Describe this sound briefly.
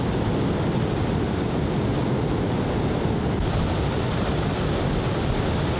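Steady, loud roar of Niagara Falls' cascading water close by, with wind on the microphone.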